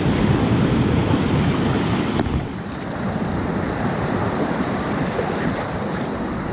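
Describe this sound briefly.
Ocean surf washing up a beach, foamy swash rushing in around a microphone at water level, with wind buffeting the microphone.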